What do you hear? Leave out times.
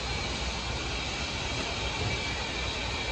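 Arrow mine train roller coaster running on its track: a steady rumble with a faint high squeal held throughout, and a couple of light knocks later on.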